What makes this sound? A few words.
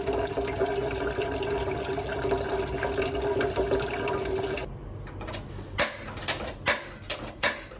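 tap water, gas igniter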